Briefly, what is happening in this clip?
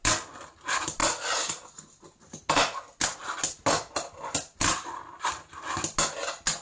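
Fingerboard tricks on a desktop.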